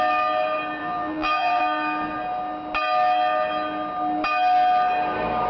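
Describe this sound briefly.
Three swinging church bells, a peal in C4, ringing together.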